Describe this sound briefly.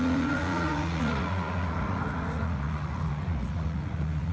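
Lamborghini Aventador SV's V12 revving: a few light blips.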